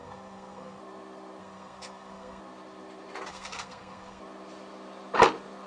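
Steady low hum inside a car's cabin as picked up by a dashcam, with a short rough noise around three and a half seconds in. A single loud bang about five and a half seconds in is the loudest sound, an impact.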